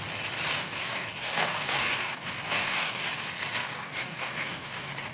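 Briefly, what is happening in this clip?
A thin disposable plastic glove and a plastic bag crinkling and rustling unevenly as they are handled.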